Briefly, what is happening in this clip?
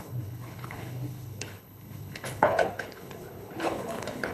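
Small electric motor of a toy remote-control car whirring in two stretches, with sharp plastic knocks and clacks of toy vehicles on a tiled floor.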